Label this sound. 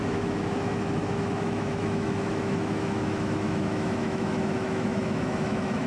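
truck engine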